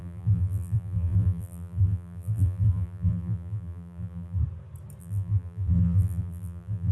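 Irregular soft low thumps, a few each second, with a handful of light sharp clicks, picked up by a desk microphone over a faint steady hum.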